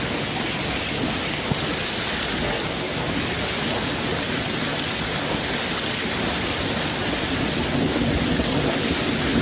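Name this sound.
water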